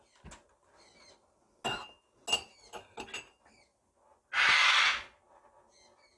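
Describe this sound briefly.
Metal spoon clinking and scraping against a ceramic mug while stirring parrot hand-feeding formula mixed with water, in clusters of light clinks.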